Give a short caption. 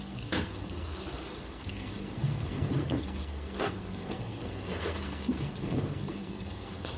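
Plantain slices frying in shallow oil over medium heat, a steady sizzle, with a few sharp clicks of a metal fork against the pan.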